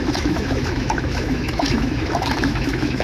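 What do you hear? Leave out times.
Water flowing down a stone cascade fountain: a steady pouring and trickling, dotted with small splashes.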